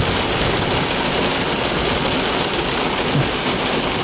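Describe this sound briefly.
Very heavy rain falling on a car roof, heard from inside the car as a steady, even noise.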